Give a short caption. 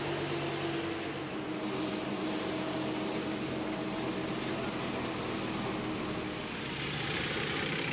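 Engines of WWII military vehicles, a six-wheeled armoured car and jeeps, running steadily as they drive past on a wet road, with tyre noise.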